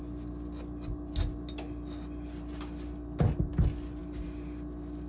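Two sharp knocks, less than half a second apart, from a kitchen knife and a hard raw spaghetti squash against a countertop as the knife is worked into the tough rind, with a few faint taps and rubs before and after.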